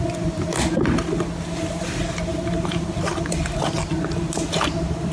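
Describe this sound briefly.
Thick white slime being poked, pressed and squeezed by hand, giving a dozen or so irregular sticky clicks and pops spread out, over a faint steady hum.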